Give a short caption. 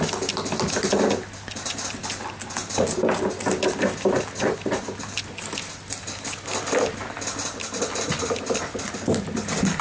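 Young rabbits chewing watermelon rind: a fast, dense patter of small crisp bites, with a few louder single knocks.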